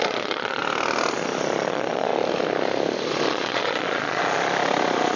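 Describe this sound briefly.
Classic racing motorcycle engines at high revs as the bikes race past, the engine note rising and falling as they go by.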